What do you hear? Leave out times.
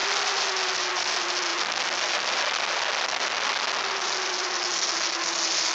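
Jet engine of a jet-powered Smart car running loud, a dense rushing roar with a whine in it that falls slowly in pitch.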